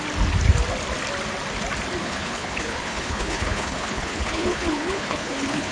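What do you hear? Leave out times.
A small mountain stream running steadily over rocks.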